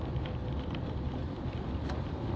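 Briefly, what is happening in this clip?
A car driving on a gravel road at about 20 mph: a steady low rumble of tyre and road noise, with scattered sharp ticks of loose gravel against the car.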